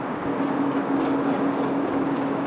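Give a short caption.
Class 121 diesel railcar's underfloor diesel engine idling at the platform with a steady hum.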